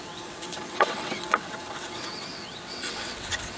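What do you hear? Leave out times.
Knife cutting into a wooden pole.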